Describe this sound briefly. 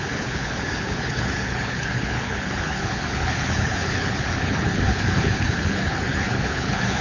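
City street traffic.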